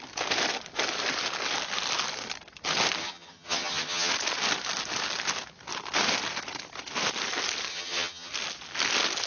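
Plastic bag crinkling and rustling continuously as it is wrapped by hand around a taped-up glass jar, with two brief lulls.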